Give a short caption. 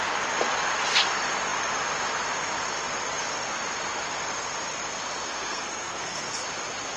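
Steady chorus of night insects.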